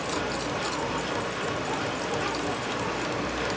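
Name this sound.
lathe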